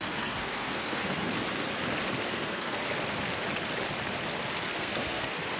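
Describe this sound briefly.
Creek water rushing steadily over rocks.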